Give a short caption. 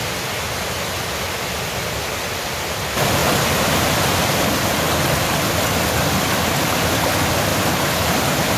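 Steady rush of a mountain creek pouring over rocky cascades and a small waterfall, Gage Creek and Gage Creek Falls. Its loudness and tone jump suddenly several times.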